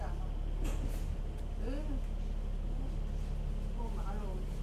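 Double-decker bus's diesel engine idling steadily while the bus stands in traffic, heard from inside on the upper deck. A brief hiss comes about a second in, and passengers' voices are faint over the hum.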